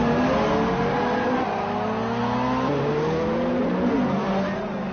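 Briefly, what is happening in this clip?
Several tuned street cars racing: their engines revving hard with rising pitch, breaking off at each upshift and climbing again, mixed with tyre squeal from wheelspin at the launch.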